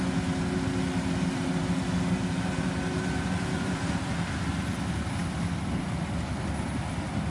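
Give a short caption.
Farm machinery engine running steadily.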